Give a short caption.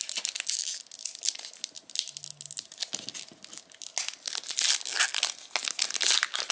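Plastic wrapper of a trading-card booster pack being torn open and crinkled by hand.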